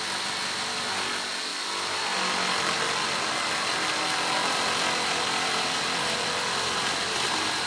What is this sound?
Recorded using a hand saw to cut plywood in a workshop.
builder, construction, construction-site, cutting, drill, hacking, hand-saw, machine, saw, shop, table-saw, tools